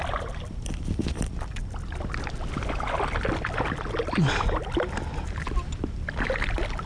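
Spinning reel cranked to bring in a hooked largemouth bass, with rapid small clicks and short splashes as the fish thrashes near the surface. A steady low rumble of wind on the microphone runs underneath.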